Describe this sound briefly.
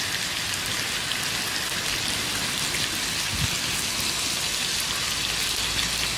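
Chicken gizzards sizzling on a hot stone plate over a wood fire: a steady frying hiss with small scattered crackles and pops.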